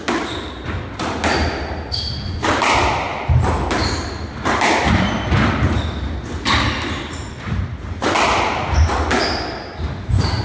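Squash rally: the rubber squash ball struck by rackets and slapping off the court walls in a rapid series of sharp knocks, with short high squeaks of shoes on the wooden floor.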